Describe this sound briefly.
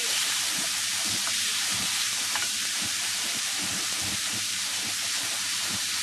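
Sliced pork sizzling steadily in a nonstick frying pan while a wooden spatula stirs it, with frequent short scrapes and taps of the spatula against the pan.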